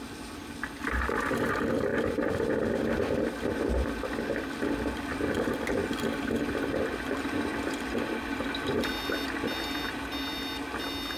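Ninja drip coffee maker starting a brew, with water gurgling and hissing through it, slowly fading. Near the end come five short high beeps as it stops brewing: the "five beeps of death" error, which the owner puts down to air trapped in the water line.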